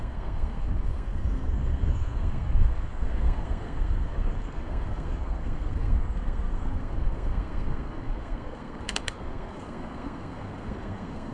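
Wind rumble and rolling noise from a bicycle ride through city traffic, easing as the bike slows to a stop at a crossing near the end. Two sharp clicks about nine seconds in.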